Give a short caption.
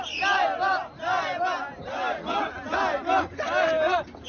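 A crowd of young men chanting and shouting together in a steady rhythm.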